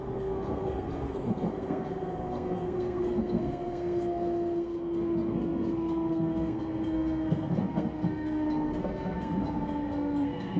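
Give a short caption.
Electric commuter train running on an elevated track, heard from the cab: steady wheel-and-rail rumble with a motor whine that slowly falls in pitch as the train slows toward a station.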